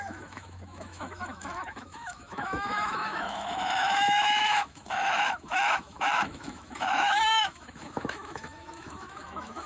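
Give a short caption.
A flock of chickens clucking and calling.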